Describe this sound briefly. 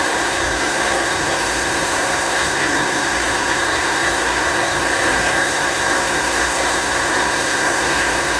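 Electric washer pump running with a steady, multi-toned whine while its spray wand hisses water onto an air-conditioner outdoor unit's condenser coil.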